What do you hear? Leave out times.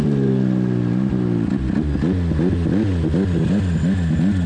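Snowmobile running at speed, a rush of engine and wind noise.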